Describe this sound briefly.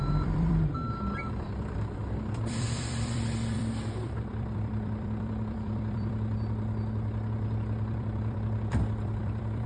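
Rear-loading garbage truck reversing.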